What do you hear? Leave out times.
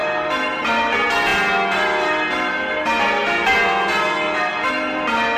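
A ring of cathedral bells being change-rung, heard from inside the bell chamber among the swinging bells: a steady stream of loud, clanging strikes, each row stepping down from the highest bell to the lowest, over and over.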